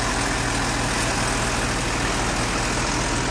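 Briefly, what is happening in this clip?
An engine idling steadily, an even low hum that does not change.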